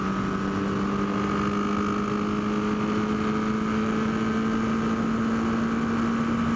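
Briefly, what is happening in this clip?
A 1981 Honda CB750's inline-four engine, fitted with pod air filters, pulling hard at high revs through the gears on a top-speed run. Its pitch rises steadily in each gear.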